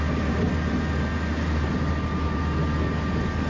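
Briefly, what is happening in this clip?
A farm vehicle's engine running steadily as it drives along with a spin spreader.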